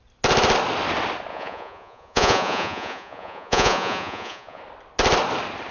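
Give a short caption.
Grand Power K105 full-auto pistol firing five short controlled bursts.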